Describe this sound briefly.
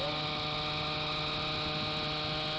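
Glow (nitro) engine of a radio-controlled helicopter running with the main and tail rotors spinning, its whining note climbing slowly and steadily as the engine speeds up.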